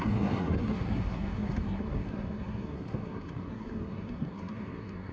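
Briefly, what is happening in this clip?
Car cabin noise while driving: a steady low engine and tyre rumble.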